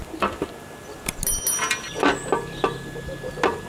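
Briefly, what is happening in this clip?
A plucked goose carcass being handled in an aluminium basin: a handful of sharp, irregular knocks and taps as the carcass and hands meet the metal.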